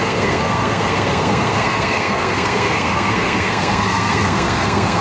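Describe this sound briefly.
WAP-5 electric locomotive horn: a short blast.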